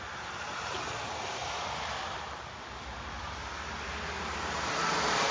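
Steady wash of road traffic passing on a main road, with wind on the microphone, growing a little louder near the end.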